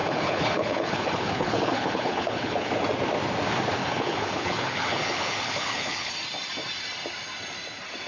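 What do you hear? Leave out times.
Russian Railways passenger coaches rolling past at close range: a steady wheel-on-rail rumble with repeated clatter over the rail joints.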